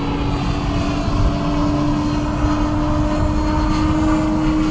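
Radio-controlled Seagull Models Cessna 208 Grand Caravan model in flight, its motor and propeller giving a steady drone at an even pitch.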